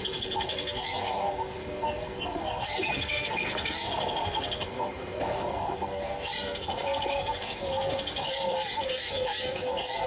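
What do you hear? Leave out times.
Many wild birds chirping and calling.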